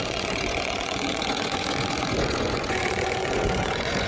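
Cordless impact driver running steadily, driving a fastener down into wooden roof decking with an even, rattling hammering.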